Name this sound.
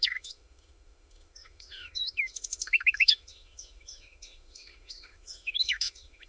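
birdsong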